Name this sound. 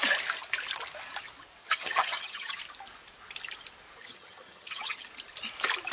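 water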